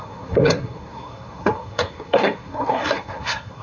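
Handling noise from a Henry AR-7 survival rifle's hollow stock and parts. A dull knock comes about half a second in, followed by irregular sharp clicks and taps.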